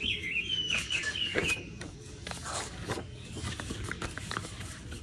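Birds chirping in the background, with soft rustles and taps of a paperback picture book's pages being handled and turned.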